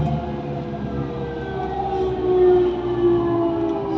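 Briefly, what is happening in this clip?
E231-1000 series electric train's inverter and traction motors whining in several tones that fall steadily in pitch as the train brakes into a station, heard from inside the car. The whine fades out as the train comes to a stop.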